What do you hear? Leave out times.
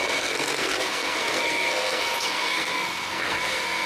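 Dreame T20 cordless stick vacuum running.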